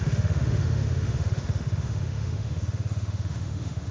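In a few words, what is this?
engine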